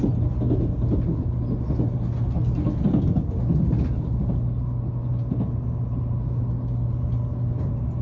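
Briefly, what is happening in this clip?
Inside the passenger car of an electric limited express train running along the line.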